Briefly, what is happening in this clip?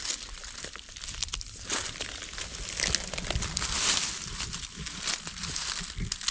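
Dry fallen leaves crackling and rustling as someone moves through and handles the leaf litter, with many small snaps.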